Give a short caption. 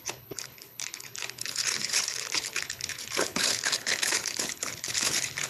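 Cardboard and plastic packaging being torn open and crinkled by hand: irregular rustling, tearing and crackling that comes and goes as the box, a plastic pouch and a paper carton are handled.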